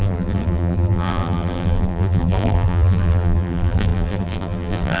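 Steady low rumble of wind on the microphone and water around a fishing kayak's hull, with a few sharp knocks and clicks from gear being handled on the kayak, about two and a half, four and five seconds in.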